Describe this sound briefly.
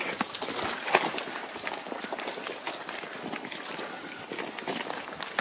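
Footsteps and the rustle and knock of clothing and gear of a person walking with the camera: an irregular stream of light scuffs and clicks.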